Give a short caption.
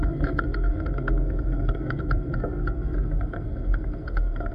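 Subaru rally car's engine running low as the car rolls slowly over gravel, with a run of sharp clicks and crackles over the steady rumble.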